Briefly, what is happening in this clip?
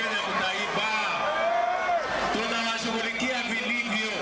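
A man making a speech over a public-address system to a large outdoor crowd.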